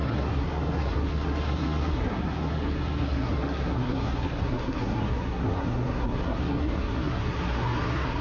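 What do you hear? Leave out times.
Yamaha motorcycle engine running steadily under way, with wind rushing over the on-bike microphone.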